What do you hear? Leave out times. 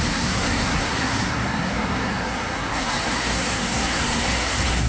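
City street traffic noise.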